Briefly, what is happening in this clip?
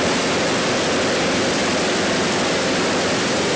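Radial aircraft engine and its propeller running steadily on a test stand during a test run, a loud, even rushing roar.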